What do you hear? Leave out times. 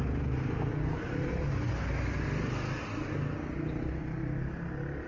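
City street ambience.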